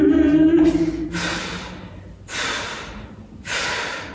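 A woman's short strained groan, then heavy breathing from exertion: three loud breaths, about a second apart.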